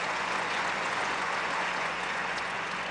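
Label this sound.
audience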